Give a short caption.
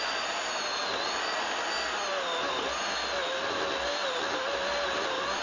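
DeWalt FlexVolt battery chainsaw with a ripping chain running under load as it cuts through a hardwood log. Its electric motor whine dips and recovers repeatedly as the chain bites.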